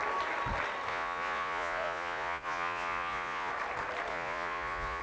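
Large audience giving a standing ovation: sustained, dense clapping from hundreds of people, briefly cutting out for an instant a little under two and a half seconds in.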